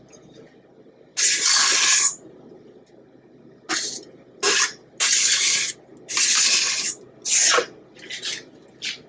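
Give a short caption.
Metal spatula scraping buttercream frosting out of a stainless steel bowl and spreading it over a cake, in a series of short scraping strokes.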